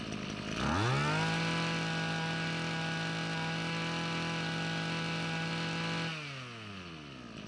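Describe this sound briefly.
Komatsu Zenoah G2KC 23cc two-stroke brush-cutter engine, fitted with a new two-needle carburettor, running on the floor.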